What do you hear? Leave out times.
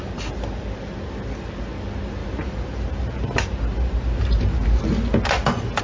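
Scattered sharp clicks and light knocks of a soldering iron being lifted from its stand and handled over a circuit board.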